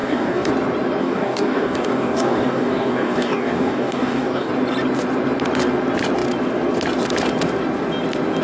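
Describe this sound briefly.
Car driving, heard from inside the cabin: a steady engine and tyre hum with frequent short clicks and rattles scattered through it.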